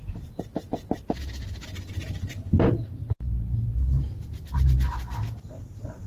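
Handling sounds of a rubber bicycle inner tube on a metal tube: a few light ticks, a single louder knock about two and a half seconds in, then soft rubbing of rubber.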